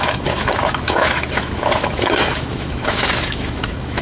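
Soft, runny slime being squeezed and pulled apart by hand, making irregular squelching and crackling.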